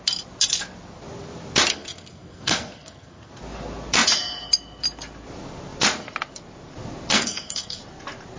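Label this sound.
air gun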